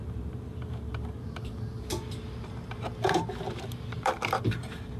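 Sharp plastic-and-metal clicks and knocks, irregular and about eight in all, as an inline fuse holder and its ABS plastic mounting block are handled and fitted against a car battery's terminal bolt. They begin a little over one and a half seconds in, over a faint steady hum.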